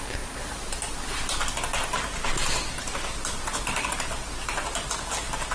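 Typing on a computer keyboard: a quick, irregular run of keystroke clicks.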